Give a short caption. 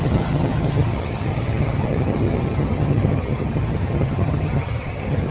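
Lake Michigan waves breaking and washing onto the beach in a steady surf rush, with wind buffeting the microphone in gusts.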